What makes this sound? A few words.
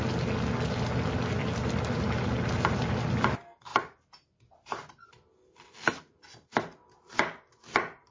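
kitchen knife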